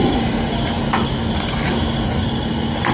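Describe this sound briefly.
About five sharp, irregularly spaced computer mouse clicks while selecting a file on a laptop, over a steady faint hum.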